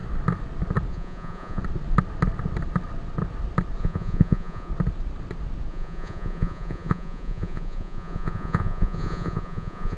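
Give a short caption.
Bicycle rolling over a rough dirt lane, heard through a bike-mounted camera: a steady low rumble from the tyres and wind, with constant irregular rattling clicks as the bike and camera are jolted by the bumps.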